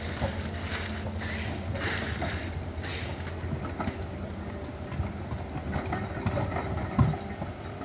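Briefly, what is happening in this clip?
Ponsse Wisent forwarder's engine running with a steady low drone as the machine drives on its bogie tracks, with the track chains clanking and branches crunching under the wheels.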